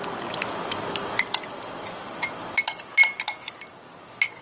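Metal spoon clinking and scraping against a glass measuring cup as the last of a honey and orange-juice mix is spooned out: a handful of sharp, ringing clinks, most of them bunched together about three seconds in, with one more near the end.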